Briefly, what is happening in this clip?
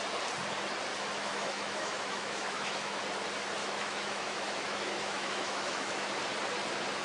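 Heavy rain falling steadily on trees and leaves, an even, unbroken hiss.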